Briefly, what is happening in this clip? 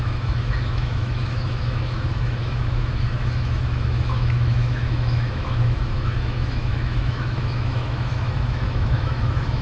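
Cat purring: a steady low rumble.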